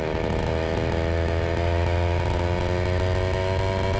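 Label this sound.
moped engine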